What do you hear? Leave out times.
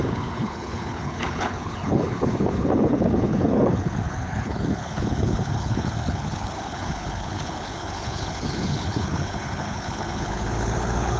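Diesel engines of a Caterpillar 950 wheel loader and a Volvo EW130 wheeled excavator running as they move soil.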